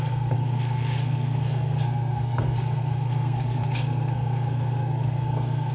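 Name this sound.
stirring spoon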